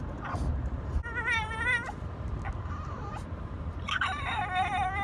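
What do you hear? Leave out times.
French bulldog 'talking': three whining, howl-like calls that waver up and down in pitch, the last the longest and steadiest, with pauses between them.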